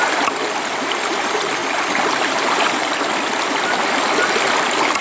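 Steady rush of a flowing stream, with a faint knock or two from the knife work.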